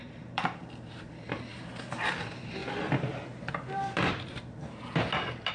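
A kitchen knife cutting through a pan of brownies, knocking and clinking against the bottom and rim of a glass baking dish in a series of sharp taps with some scraping between them. The loudest knock comes about three and a half seconds in, just after a brief ringing clink.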